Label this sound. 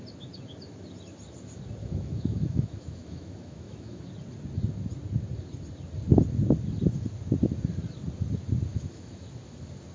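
microphone noise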